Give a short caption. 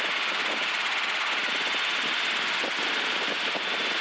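Helicopter in cruise flight heard from inside the cockpit: a loud, steady drone of engine, rotor and airflow that holds level without a break.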